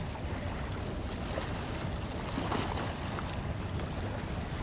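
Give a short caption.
Steady low rumble of a large Unity Line ro-pax ferry's engines as it passes close by, under wind buffeting the microphone.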